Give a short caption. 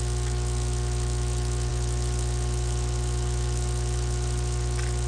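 Steady low electrical hum with a constant hiss underneath, unchanging throughout.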